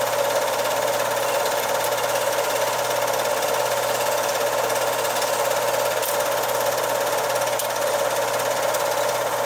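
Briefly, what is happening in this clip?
Home-movie film projector running: a steady mechanical whir over an even hum.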